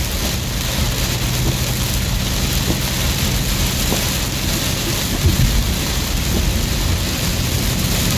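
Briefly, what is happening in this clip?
Heavy rain pelting the roof and windshield of a 2006 Ford Freestar minivan, heard from inside the cabin as it drives through standing water.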